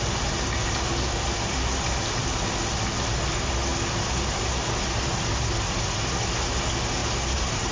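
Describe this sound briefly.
Steady sizzling of a batch of french fries deep-frying in hot oil in a pan on a gas burner, a constant hiss over a low steady hum.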